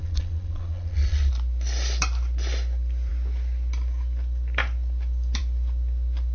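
Metal spoon scraping and clinking in a stainless steel bowl of bibimbap, with a few sharp clinks scattered through, the loudest about two seconds in and near the five-second mark. A steady low hum runs underneath.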